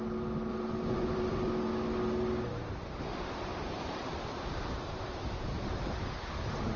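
Chevrolet Colorado ZR2 Bison pickup driving on soft beach sand: a steady engine drone that drops away a little under two and a half seconds in. A rushing noise of wind on the microphone and surf carries on after it.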